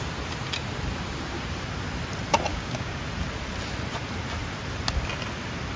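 Knife and fork clinking against a cast-iron steak plate while steak is cut, a few light clicks with the sharpest about two and a half seconds in, over a faint steady hiss.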